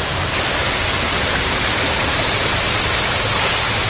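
Floodwater rushing across and beside a road: a steady, even rushing noise with a low rumble underneath.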